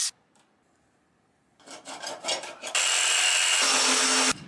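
Handheld power cutter cutting through .090 sheet aluminium in one steady run of about a second and a half, which stops suddenly near the end. Before it come a few scrapes and taps on the metal sheet.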